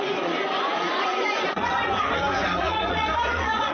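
Many voices talking over one another: the chatter of a crowd of devotees. A low hum comes in about halfway through.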